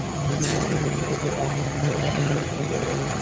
Sound effects > Other mechanisms, engines, machines
MECHLvr-Samsung Galaxy Smartphone, CU Arcade Game, Lever Nicholas Judy TDC
An arcade game lever.
arcade, foley, game, lever, Phone-recording